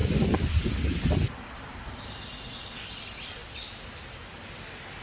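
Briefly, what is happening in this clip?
Small birds chirping and singing in trees.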